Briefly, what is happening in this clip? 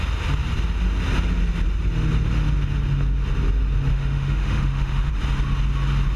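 Mazda Miata race car's four-cylinder engine at race pace, heard from the cockpit with road and wind noise.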